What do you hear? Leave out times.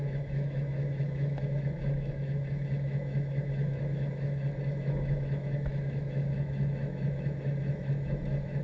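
Steady low mechanical hum of a dog's underwater treadmill running, heard through the water.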